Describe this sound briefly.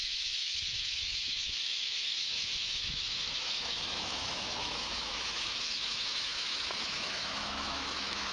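A huge flock of birds calling all at once, a dense, steady chattering that blurs into a hiss.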